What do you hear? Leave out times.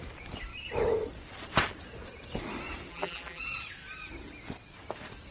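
Rainforest ambience: a steady high-pitched insect drone.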